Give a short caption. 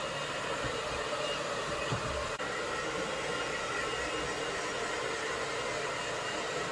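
Handheld hair dryer running steadily, blowing air over a wet puppy's coat to dry it: an even, continuous rush of air with a faint steady whine in it.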